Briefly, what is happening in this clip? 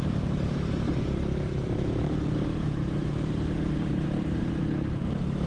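Dirt bike engines running at road speed during wheelies, the throttle rising and falling so the engine note shifts up and down.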